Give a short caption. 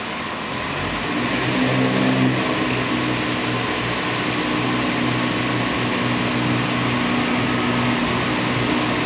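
Class 170 Turbostar diesel multiple unit pulling slowly into a platform.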